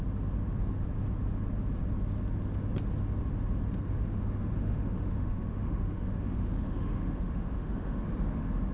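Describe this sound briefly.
Steady road noise of a car driving, heard from inside the cabin: a low engine and drivetrain drone with tyre noise on wet pavement.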